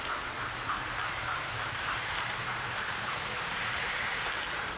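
Model railway train passing close by on the layout track: steady rattle of wheels on the rails with a regular clicking about three times a second over a low hum.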